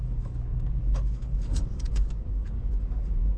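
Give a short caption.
Toyota FJ Cruiser's V6 engine and road rumble heard from inside the cabin while driving, with scattered light ticks and clicks.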